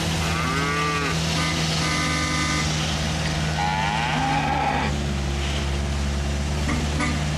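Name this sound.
cattle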